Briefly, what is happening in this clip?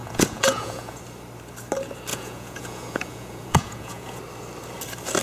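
Wooden baton striking the spine of a Terava Skrama heavy knife, driving the blade through a knotty piece of wood.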